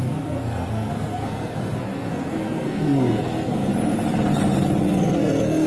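A motor vehicle engine running, with a falling pitch about halfway through and growing louder over the last two seconds.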